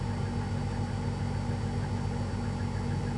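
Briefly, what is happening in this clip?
Steady low buzzing hum.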